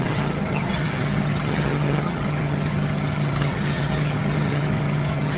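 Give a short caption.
A steady low mechanical hum, like an engine running evenly at a constant pitch.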